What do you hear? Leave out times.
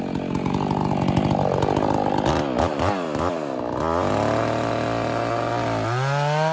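Husqvarna Rancher 450 two-stroke chainsaw cutting through a small tree trunk near the ground.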